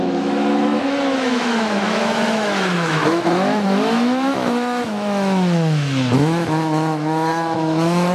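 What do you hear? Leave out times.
Opel rally cars' four-cylinder engines revving hard one after another, the pitch climbing and dropping again and again through gear changes and lifts for the bends.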